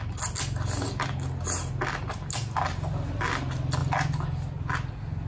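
Close-miked eating sounds: slurping noodles, then wet chewing with many short smacking clicks, over a steady low hum.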